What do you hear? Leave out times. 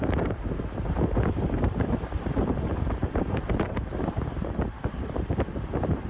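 Wind buffeting the microphone in uneven, rumbling gusts from a moving car, with the car's running noise beneath it.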